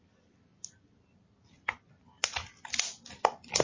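Homemade glue slime being stretched and squeezed in the hands, giving two isolated clicks and then a quick run of sharp clicking pops in the last second and a half.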